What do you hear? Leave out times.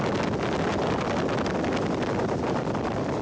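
Loud, steady helicopter cabin noise through an open side door: engine and rotor drone mixed with wind buffeting the microphone.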